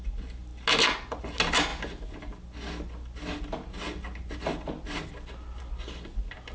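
A long M5x45 screw being started by hand into a hole in a 3D printer's frame, then turned with an Allen key. There are scraping rubs about a half and one and a half seconds in, then small, uneven scratches and ticks as the key turns.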